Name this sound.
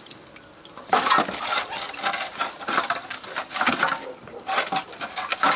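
pots and pans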